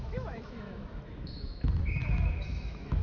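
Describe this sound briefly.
Indistinct chatter of players and onlookers echoing in a large gym hall, with a ball thumping on the wooden floor and a few short, high sneaker squeaks on the hardwood.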